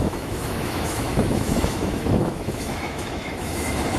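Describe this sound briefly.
Intermodal freight cars rolling past.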